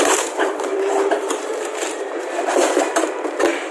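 Corrugated cardboard shipping box handled and opened by hand: flaps rubbing and scraping, with a few light knocks as the box and the packed product are moved.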